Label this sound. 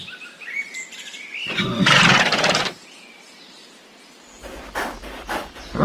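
chicken, horse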